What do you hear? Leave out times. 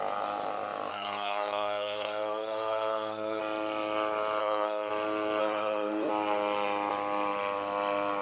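A small propeller engine drones steadily, its pitch sinking a little and rising again as it goes.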